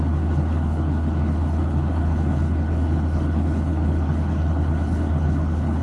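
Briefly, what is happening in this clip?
Cabin noise of a Boeing 737-700 in the climb: the steady deep drone of its CFM56 turbofan engines and the rush of air past the fuselage, with a thin steady whine above it.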